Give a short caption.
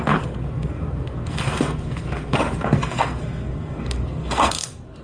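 Packaging and small plastic binders being unwrapped and handled.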